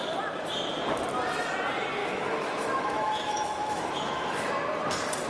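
Crowd murmur and distant voices echoing in a large hall, with short squeaks and light taps of fencing shoes on the piste as the épée fencers shift their footwork.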